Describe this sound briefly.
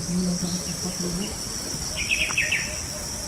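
Steady high-pitched trill of crickets and other insects.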